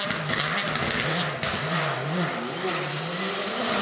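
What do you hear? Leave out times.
Rally car engines revving hard, one car after another, the pitch climbing and dropping through gear changes under heavy throttle over loose ground. The sound switches abruptly from one car to the next a few times.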